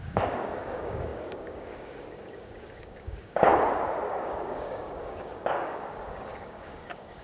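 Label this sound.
bang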